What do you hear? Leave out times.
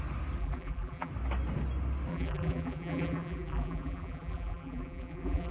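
Running noise heard on board a Hong Kong sixth-generation double-decker tram in motion: steady motor and steel-wheel-on-rail sound.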